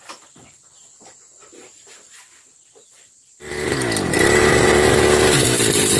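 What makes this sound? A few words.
brush cutter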